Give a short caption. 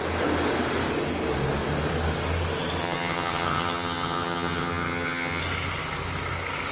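NKF-class diesel railcar train pulling out, its engines running with a steady low drone over the noise of the coaches rolling past on the rails.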